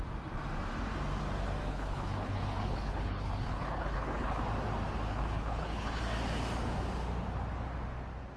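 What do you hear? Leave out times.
Road traffic with heavy diesel trucks and cars passing: a steady low engine drone over tyre noise.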